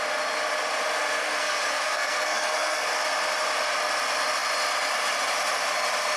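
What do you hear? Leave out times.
John Deere crawler tractor's engine running steadily under load as it pulls a seven-furrow mounted plough, with a steady drone that grows louder as the machine approaches.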